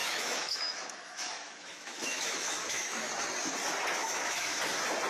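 Chairs and tables sliding and scraping across a hard tiled floor, with scattered knocks as the furniture shifts and bumps together.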